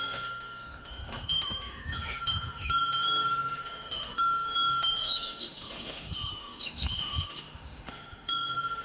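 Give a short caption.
Cowbells on grazing cows ringing on and off, a clear bell note that starts up again each time the animals move their heads. Small birds chirp and sing now and then.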